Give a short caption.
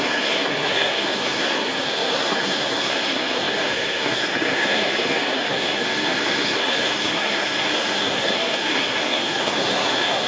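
A YS-11 twin turboprop (Rolls-Royce Dart engines) taking off and climbing away.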